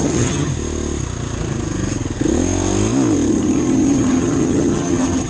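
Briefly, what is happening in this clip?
Off-road motorcycle engine under load while riding, repeatedly revving up and dropping back in rising and falling pitch sweeps as the throttle is worked through the terrain.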